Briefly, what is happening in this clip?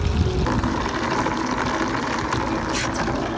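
Electric capstan pot hauler running, winding a prawn-trap line in over its drum.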